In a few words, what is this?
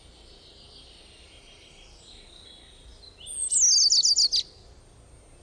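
bird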